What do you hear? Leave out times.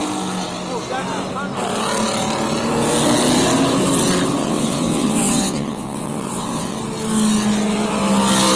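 Racing car engines revving and passing, rising and falling in pitch in several waves, with voices around them.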